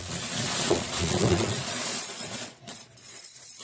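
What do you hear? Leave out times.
Steel hanging chain for a punching bag clinking and jangling as it is handled.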